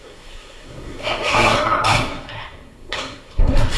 Inside Castelo de Vide Sinagog museum, creeking doors of a sculpture. Recorded with a AT4025 into a SD mixpre6.